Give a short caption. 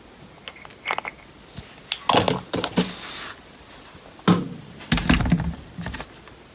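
Gloved hands handling a plastic bottle of soldering flux and its brush-in-cap applicator: clicks, knocks and rustling. There is a dense cluster of clicks early on.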